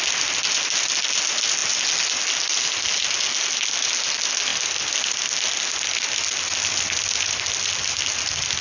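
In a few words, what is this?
rain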